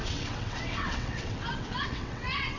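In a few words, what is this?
outdoor ambience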